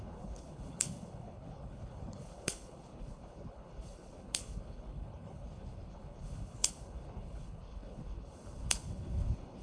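Handheld lighter being struck again and again, about six sharp clicks spaced a second and a half to two seconds apart: repeated tries to light paper in strong wind. Wind rumbles on the microphone throughout.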